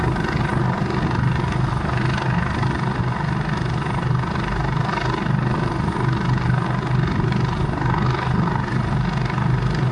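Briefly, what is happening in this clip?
Large rescue helicopter hovering overhead: a steady, loud rotor and engine sound with a strong low hum.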